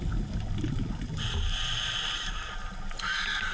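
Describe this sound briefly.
Muffled underwater rumble of water moving against a waterproof camera housing as a diver swims along the bottom.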